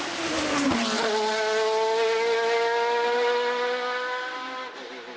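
Sports-prototype hillclimb race car passing close: the engine note drops as it goes by about half a second in, then it accelerates away uphill, the pitch climbing slowly before fading near the end.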